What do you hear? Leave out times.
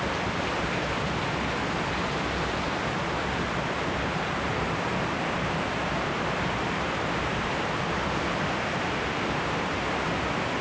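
Steady rain from a spring thunderstorm, an even hiss with no thunder and no change in strength.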